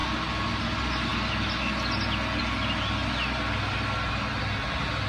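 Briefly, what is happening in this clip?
A steady low engine-like hum, even in level throughout.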